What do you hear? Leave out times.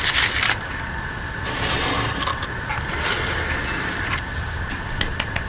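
Hands handling dot-painted eggs in a cardboard box with a fibre nest and a paper slip: scattered scraping and rustling.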